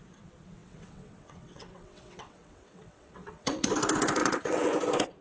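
A cap is driven onto the end of a toy truck's steel wheel axle with a metal tube tool: a loud, rapid metallic rattling burst about a second and a half long, with a short break in the middle. Light clicks of metal parts being handled come before it.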